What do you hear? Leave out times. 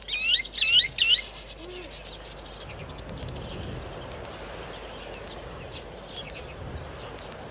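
Wild birds calling at a waterhole: many short high chirps throughout.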